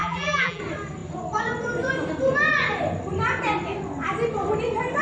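A young girl's high voice delivering dialogue in a stage play, with wide swoops up and down in pitch.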